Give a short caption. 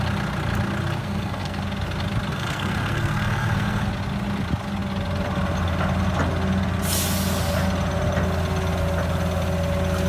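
Hitachi 220 excavator's diesel engine working steadily under load as it loads a dump truck.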